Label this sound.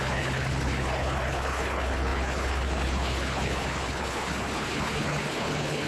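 weir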